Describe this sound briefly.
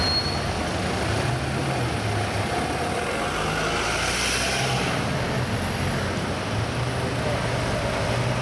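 Lamborghini Aventador's 6.5-litre V12 revving.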